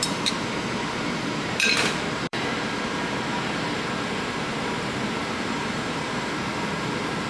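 Steady fan noise of kitchen ventilation, with two light clicks near the start and a short clatter about one and a half seconds in. The sound drops out for an instant just after the clatter.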